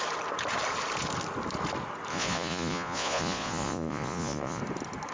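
Wind buffeting the microphone: an uneven rushing noise that swells and eases in gusts.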